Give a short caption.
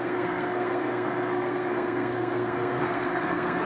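High-powered countertop blender switched on and running at full speed, grinding soaked lentils, water and psyllium into a smooth, runny batter. Loud, steady motor whine over the churning of the mix.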